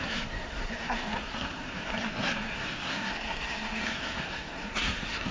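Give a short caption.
Steady rush of flowing water echoing in a narrow rock canyon, with scattered knocks and scrapes of the camera brushing against the rock.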